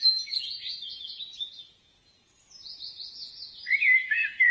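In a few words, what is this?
bird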